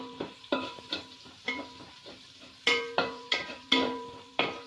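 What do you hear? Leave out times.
A metal spoon stirring frying vegetables in a metal pot: repeated taps and scrapes against the pot, each tap ringing briefly, over a light sizzle.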